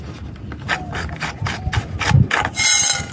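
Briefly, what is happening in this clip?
Hands working through coarsely ground corn: grain rustling and scraping against a metal pot, with scattered small clicks and a couple of short bursts of rustling.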